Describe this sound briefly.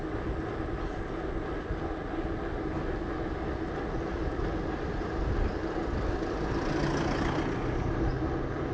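Mountain bike rolling on pavement: its knobby tyres give a steady humming drone, with a few light clicks and rattles from the bike.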